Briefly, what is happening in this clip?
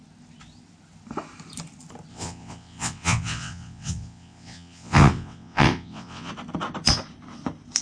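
Small metal clicks, scrapes and light knocks of steel gearbox parts being handled: a circlip being fitted onto a pit bike gearbox shaft with circlip pliers, and the gears and shaft knocking together.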